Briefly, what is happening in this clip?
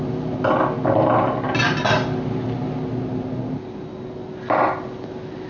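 A Morihei Hisamoto INOX 210 mm stainless gyuto slicing through carrot, and later yellow bell pepper, on a wooden cutting board.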